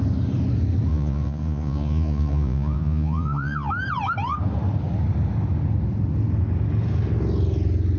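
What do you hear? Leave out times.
Motorcycle engines rumbling steadily as bikes ride past.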